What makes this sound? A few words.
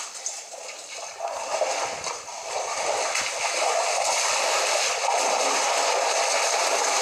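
elephant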